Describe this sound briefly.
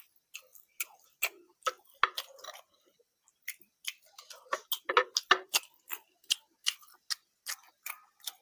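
Close-miked open-mouthed chewing of mughlai paratha with curry: rapid wet clicks and lip smacks, irregular and ongoing.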